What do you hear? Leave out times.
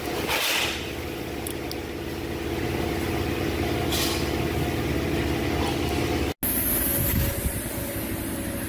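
Steady mechanical hum of workshop machinery running, with a few sharp clicks and knocks.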